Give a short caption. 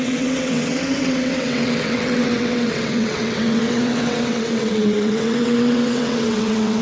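Turbocharged diesel engine of a Case IH 335 Pro Stock pulling tractor running flat out under load as it drags the weight sled.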